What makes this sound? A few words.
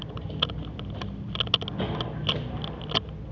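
clicks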